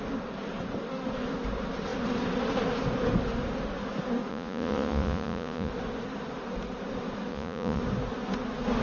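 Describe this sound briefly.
Honeybees buzzing steadily over an opened hive box, while a steel hive tool knocks and scrapes against the wooden frames.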